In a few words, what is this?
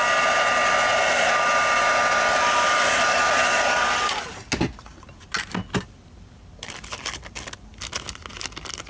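heat gun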